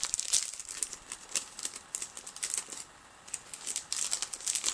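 Plastic and cardboard doll packaging being handled, with irregular crinkling, crackles and ticks and a brief pause near the middle.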